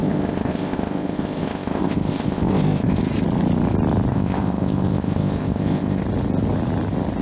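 Kittens purring: a steady low rumble that gets noticeably louder about one and a half seconds in.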